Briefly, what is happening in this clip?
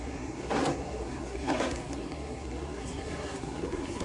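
Axial SCX10 II RC rock crawler's electric motor and drivetrain whining steadily as it crawls over boulders.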